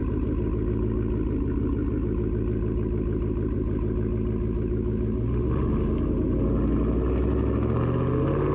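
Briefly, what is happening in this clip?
Ford F-150's 5.0-litre V8 through a Borla ATAK cat-back exhaust, heard right at the tailpipes while driving: a deep, loud exhaust note.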